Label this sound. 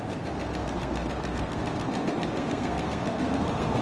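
tram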